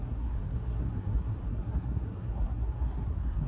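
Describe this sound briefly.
Car driving on a wet road: steady low road rumble under the engine's hum, which shifts in pitch now and then.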